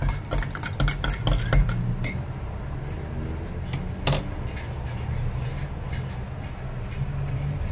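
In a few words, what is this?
spoon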